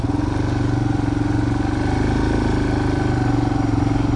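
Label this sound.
motorcycle engine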